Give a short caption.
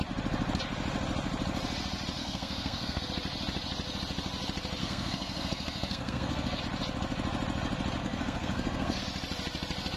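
Large circular saw blade of an engine-driven sawmill table ripping lengthwise through a waru log, over the steady running of the stationary engine that turns it by belt. A higher cutting whine comes in as the log is fed into the blade.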